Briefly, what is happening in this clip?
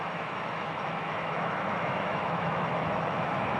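Boeing 757-200 airliner's jet engines running as the jet turns onto the runway and begins its takeoff roll.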